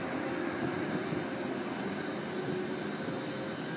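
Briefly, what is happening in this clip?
Siemens Vectron electric locomotive standing with its cooling fans and electrical equipment running.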